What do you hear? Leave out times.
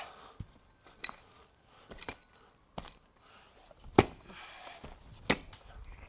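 Axe chopping into birch roots in the soil: irregular strikes with crunching and scraping of earth between them.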